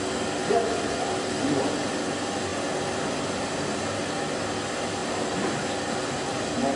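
Brewery machinery running with a loud, steady whirring rush and a faint hum.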